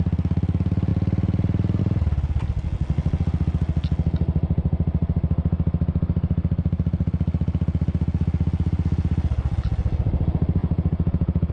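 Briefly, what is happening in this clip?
Royal Enfield Classic 350's single-cylinder engine heard through a Vardenchi Retro C4 CL aftermarket silencer while the bike is ridden. The exhaust note climbs in pitch in several long pulls, each broken by a short dip as the throttle is eased for a gear change.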